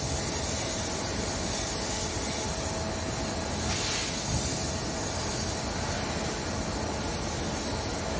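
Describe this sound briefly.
Steady mechanical noise of a rotary machine turning and working a large sheet-iron cylinder, with a steady mid-pitched whine running through it.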